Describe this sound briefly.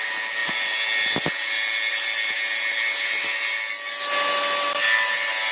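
Table saw running, its circular blade ripping lengthwise through a thick wooden beam.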